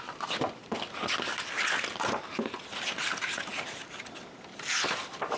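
Paper pages of a printed puzzle booklet being handled and turned: rustling and sliding with small taps and clicks, with a louder swish of paper about five seconds in.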